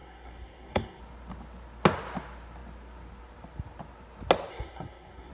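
Plastic clips of a Honda Civic's door lock control panel snapping loose three times as the panel is pried up with a flathead screwdriver; the second snap, about two seconds in, is the loudest.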